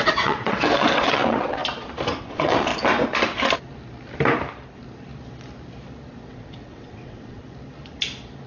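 Cardboard box of an LED tree topper being opened and handled, with rustling and scraping for about four seconds and a sharp knock soon after, then quiet room tone with one faint click.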